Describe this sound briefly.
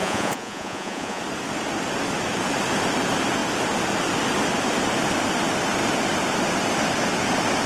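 A waterfall and the rapids below it: a heavy, steady rush of falling water.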